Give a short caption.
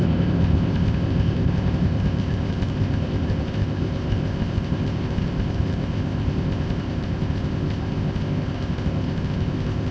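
Steady low hum and whir of a tornado lamp's small electric motor, spinning the liquid into a vortex.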